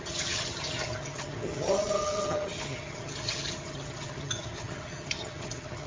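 Running water, as from a kitchen tap, with a few faint clicks and a short tone that rises and then holds about one and a half seconds in.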